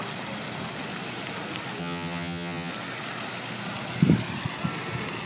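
Steady hiss of splashing water from a pond fountain, with a brief low bump about three and a half seconds in.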